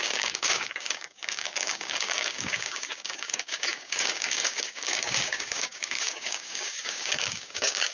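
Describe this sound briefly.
Shiny plastic surprise bag crinkling and tearing as it is ripped open and rummaged through, with paper sticker sheets and leaflets rustling as they are pulled out and shuffled.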